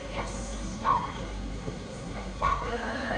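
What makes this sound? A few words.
dog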